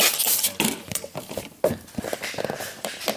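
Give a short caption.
STEK DYNOchrome paint protection film crinkling and rustling as it is handled and stretched by hand.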